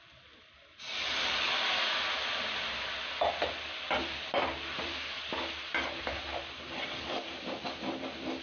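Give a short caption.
Masala frying in a steel kadhai, stirred and scraped with a metal skimmer that clinks on the pan.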